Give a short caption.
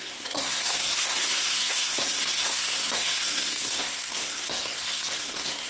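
Diced capsicum, onion and beans sizzling in hot oil in a metal wok, stirred with a slotted metal spatula that scrapes and knocks against the pan several times.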